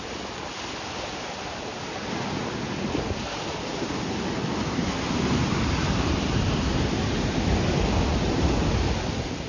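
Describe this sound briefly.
Ocean surf washing onto a sandy beach, swelling and ebbing, with wind buffeting the microphone.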